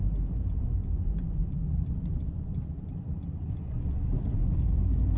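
Toyota 86's 2.0-litre flat-four engine, fitted with an aftermarket muffler, heard from inside the cabin while driving. The engine note eases off briefly a little past the middle during a gear change, then picks up and rises in pitch as the car accelerates.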